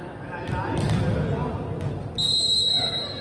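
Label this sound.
whistle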